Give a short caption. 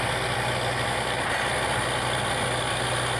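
Truck-mounted borewell drilling rig running, its engine giving a steady hum under a dense, continuous machinery noise.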